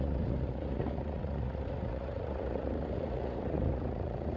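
Pickup truck's engine running steadily as it drives slowly in low gear, heard close up from a camera on the bonnet.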